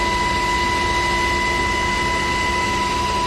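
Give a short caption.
Steady aircraft engine and cabin noise: a constant low rumble with a high, even whine over it.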